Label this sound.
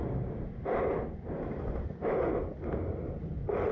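breathing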